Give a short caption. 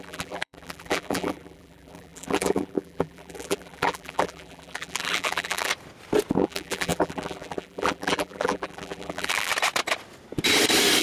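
Handling noise of stiff insulation board being fitted into a steel ammo can: scattered knocks, taps and scrapes.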